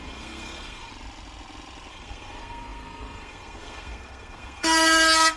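A vehicle horn sounds once near the end, a single loud blast lasting under a second, over a steady low rumble.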